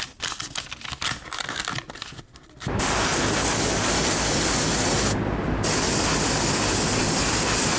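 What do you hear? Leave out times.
Masking tape being torn and pressed down and stiff paper handled: a scatter of small rips, rubs and crinkles.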